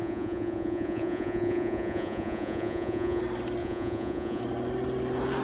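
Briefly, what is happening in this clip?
Heng Long 1/16 Tiger 1 RC tank driving, its onboard speaker playing a steady simulated engine rumble that rises and falls slightly in pitch, over the whir of its electric drive and plastic gears.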